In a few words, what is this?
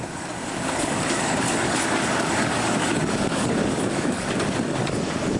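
diesel locomotive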